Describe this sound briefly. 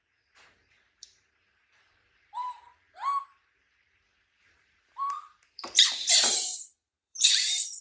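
Baby macaque crying in distress: short, sharp, high-pitched shrieks and brief squeaky calls, broken by silent gaps.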